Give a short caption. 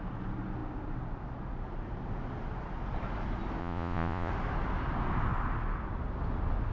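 City street traffic: a steady low rumble of engines and road noise.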